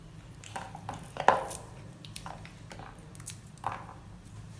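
Baby monkey eating lotus seeds: scattered faint crunches and clicks from chewing and from handling the seeds, the loudest crunch about one and a half seconds in.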